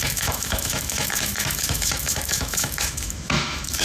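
A deck of tarot cards being shuffled by hand: a fast, uneven run of light taps and flicks, with one louder snap and a short swish near the end.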